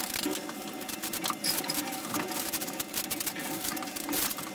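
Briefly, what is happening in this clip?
Irregular small clicks, taps and scraping from hand work on a cast-iron stove top, as fire cement is pressed and smoothed around the base of the flue pipe, over a steady low hum.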